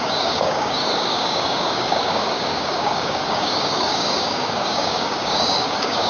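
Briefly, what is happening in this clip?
Steady rushing of a flowing stream.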